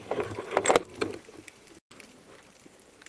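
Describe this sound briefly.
Water heard through an underwater camera: a steady muffled hiss with bursts of bubbling and splashing.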